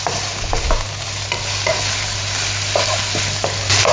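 Sliced beef, garlic and ginger sizzling in oil in a nonstick pan, stirred with a wooden spatula that knocks and scrapes against the pan about eight times. The sizzle gets louder near the end.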